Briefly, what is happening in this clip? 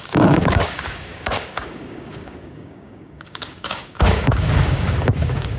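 Fireworks display.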